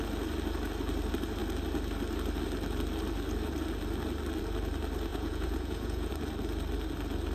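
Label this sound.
fidget spinner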